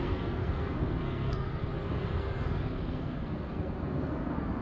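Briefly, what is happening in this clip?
Riding a Honda Zoomer-X scooter in city traffic: its engine runs steadily under the continuous noise of surrounding road traffic.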